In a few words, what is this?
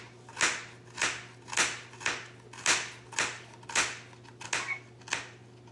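knife chopping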